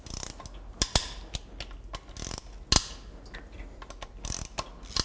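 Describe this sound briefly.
Hand ratchet clicking as it backs out the bolts holding an engine's water pump.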